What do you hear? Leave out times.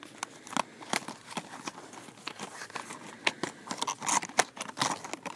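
Cardboard and plastic packaging of a 1:64 diecast car being handled and pried at in a struggle to open it: an irregular run of crinkles, clicks and scrapes.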